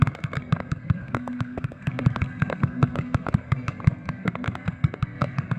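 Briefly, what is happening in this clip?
Fireworks barrage firing from the ground.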